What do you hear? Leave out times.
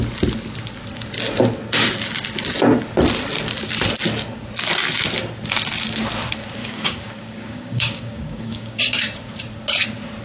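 Kitchen handling noises.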